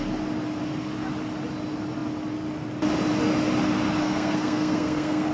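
Steady hum and whine of a parked jet airliner on the apron, a dull rushing noise with a held low tone, stepping up in level about two and a half seconds in.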